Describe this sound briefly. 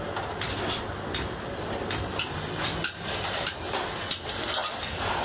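Metalworking noise: irregular metallic clinks and knocks of metal pieces being handled and worked over a steady background hiss.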